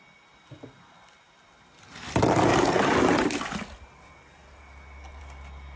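A sudden loud crashing noise starts about two seconds in and dies away over about a second and a half. A low steady hum begins shortly after.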